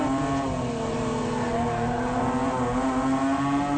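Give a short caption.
Acura NSX's mid-mounted V6 heard from inside the cabin, driven hard through an autocross course: the engine note climbs and drops again and again as the driver accelerates, shifts and lifts for corners.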